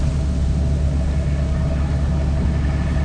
Nagranie przystani promowej oraz odpływającego promu w Świbnie.
Poland